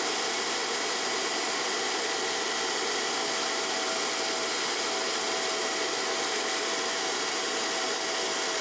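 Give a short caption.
Dumore toolpost grinder running at speed while its abrasive wheel is dressed with a diamond nib, making a steady high whine with hiss. The dressing trues the wheel face to the 30-degree angle of the compound.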